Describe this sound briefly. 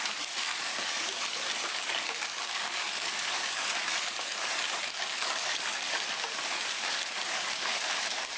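Hail and heavy rain coming down together: a steady, dense hiss peppered with many small, sharp ticks of hailstones striking.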